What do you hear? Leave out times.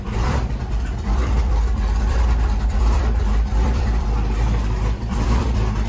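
Freshly built 2006 Cadillac CTS-V's LS2 6.0-litre V8.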